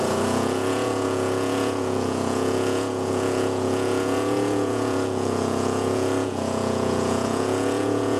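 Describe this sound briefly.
A muscle car's V8 engine held at high revs during a burnout, its pitch wavering up and down over a steady rush of noise.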